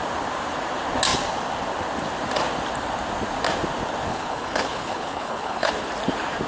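Ceremonial guards' boots striking stone paving in slow marching drill: five sharp steps about a second apart, the first the loudest, over steady city traffic noise.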